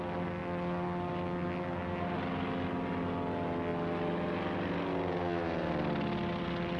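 Propeller aircraft engine running steadily, its pitch falling about five seconds in as the plane passes by.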